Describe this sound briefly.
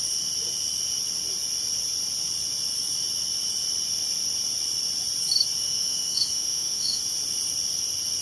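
Night chorus of crickets: a steady high-pitched trilling throughout.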